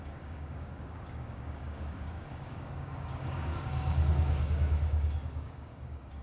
Rijeka, Croatia, Electro, Diesel - Electro, Diesel